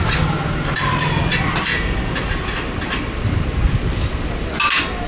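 Metal clicks and clinks from hand-fitting parts on the lower frame of a sewing machine treadle stand: a few sharp clicks about a second apart, then a louder double clink near the end, over a low steady background hum.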